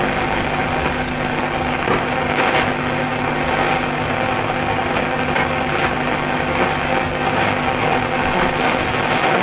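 Schaub-Lorenz Goldy 58 tube radio tuned on shortwave: a faint hiss of static with a steady low hum and a few sharp crackles, at about two, five and eight seconds in. Only a very faint signal is coming through, a sign of the set's very poor sensitivity on this band.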